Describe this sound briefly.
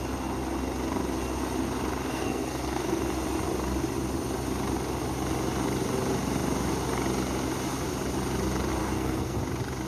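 Helicopter hovering low and descending to land, its rotors and turbine engines making a steady, loud, deep sound.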